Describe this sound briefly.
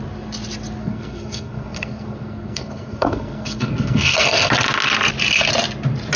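Handling sounds of bubble tea being made by hand: plastic cups clicking and knocking as they are picked up and set down, with short spells of liquid pouring.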